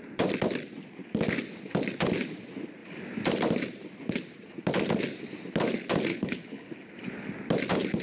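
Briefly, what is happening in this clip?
Rifle fire from several shooters.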